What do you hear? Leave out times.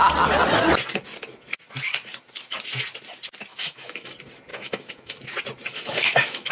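Soft, scattered chewing and mouth clicks of a man gnawing meat off a pig's trotter held in his hands.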